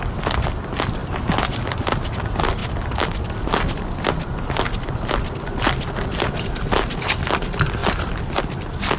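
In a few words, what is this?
footsteps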